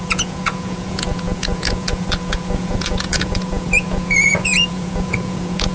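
Felt-tip marker ticking and tapping faintly on a glass lightboard as lines are drawn, with a short squeak of the tip on the glass about four seconds in.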